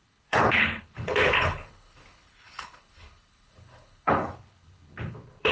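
A snooker shot on a pool table: the cue strikes the cue ball about half a second in and the balls clack together, with another heavy knock about a second later. Several more separate knocks and thuds from the balls and table follow near the end.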